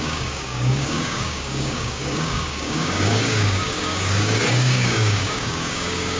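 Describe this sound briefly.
Freshly overhauled Mitsubishi van engine idling steadily.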